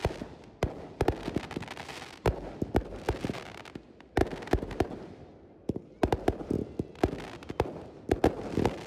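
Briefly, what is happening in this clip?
Fireworks display: a rapid, continuous string of bangs and crackles from aerial shells bursting.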